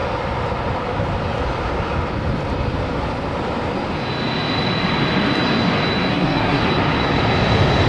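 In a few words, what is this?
jet engine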